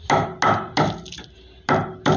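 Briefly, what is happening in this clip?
Stone pestle (lohoro) grinding garlic on a flat silauta grinding stone.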